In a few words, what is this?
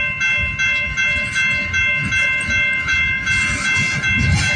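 crossing bell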